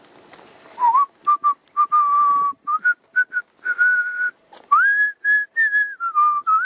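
A person whistling a tune: a run of short and held notes that step up and down, starting about half a second in.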